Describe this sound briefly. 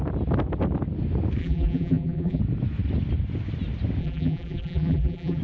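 Wind buffeting a phone's microphone: a steady, loud low rumble, with scattered short clicks throughout.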